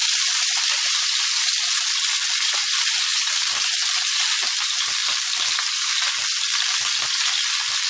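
Chicken fillets sizzling in hot olive oil in a frying pan: a steady frying hiss, with scattered small clicks and pops as pieces are lifted out.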